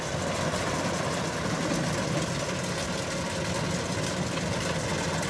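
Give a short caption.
Kubota DC-105X rice combine harvester running steadily under load while it cuts rice, its diesel engine giving a constant low hum with a steady higher whine from the working machinery.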